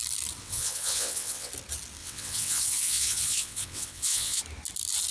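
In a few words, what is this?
nail scratching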